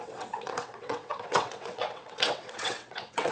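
Sizzix Big Shot manual die-cutting machine being hand-cranked, rolling a cutting sandwich with a crosshatch oval die through its rollers, with a run of irregular clicks and rattles.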